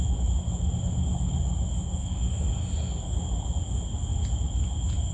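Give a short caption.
Crickets trilling steadily in a high, continuous night chorus over a low background rumble.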